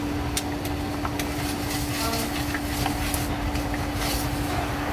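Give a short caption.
Metal ladle stirring liquid in a steel wok, with occasional clicks and scrapes of the ladle against the pan over a steady hiss and a low hum. The stirring dissolves palm sugar and white sugar into tamarind water.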